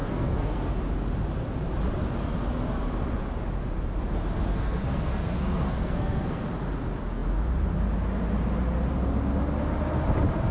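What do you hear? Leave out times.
Steady road and wind noise from a car driving along a city street, heaviest in the low rumble.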